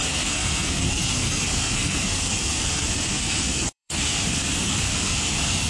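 Large waterfall in heavy flow, its water crashing into the plunge pool below: a loud, steady rush of white noise with a deep rumble underneath. The sound cuts out to silence for a split second about four seconds in, then resumes unchanged.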